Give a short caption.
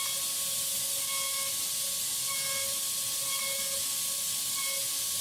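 CNC router spindle running with its bit carving into a wood board: a steady whine over a loud, even hiss of cutting.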